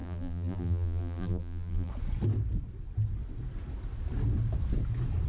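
Wind rumbling on the microphone aboard a fishing boat under way, with waves washing against the hull. The rumble is steady and loud, rising and falling in gusts.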